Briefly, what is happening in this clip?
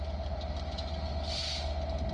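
EWS Class 67 diesel locomotive's two-stroke V12 engine running as it draws slowly in hauling passenger coaches.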